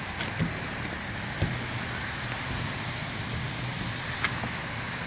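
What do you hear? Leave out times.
A car engine idling with a steady low hum under an even hiss.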